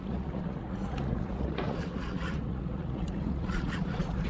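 Yamaha 200 outboard motor running steadily in gear, with water rushing past the hull and wind buffeting the microphone.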